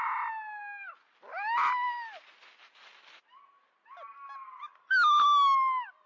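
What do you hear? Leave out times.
Wolf pup howling.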